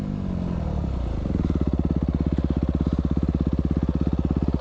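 Dirt bike engine coming off high revs, its pitch falling over the first second or so, then settling into a steady, evenly pulsing idle.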